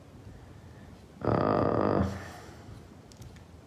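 A man's drawn-out hesitant "uh" about one and a half seconds in, followed near the end by a few faint clicks over quiet room tone.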